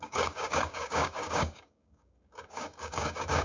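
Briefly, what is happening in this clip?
Red onion being grated on a stainless steel box grater.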